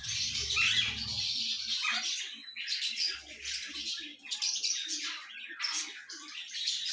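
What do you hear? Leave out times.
Birds calling without a break: harsh squawks over a dense, high chatter, with helmeted guineafowl among the callers.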